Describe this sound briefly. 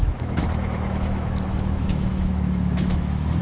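A motor vehicle engine running steadily at idle, a low even hum.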